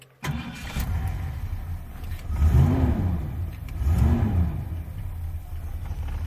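1977 Ford LTD's V8 engine fires up about half a second in. It is revved twice, its pitch rising and falling about three and four and a half seconds in, and runs at a steady idle in between and after.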